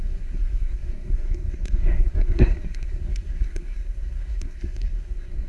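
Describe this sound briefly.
Low, steady wind rumble on the microphone of an action camera mounted on the outside of a moving vehicle, with faint crackles.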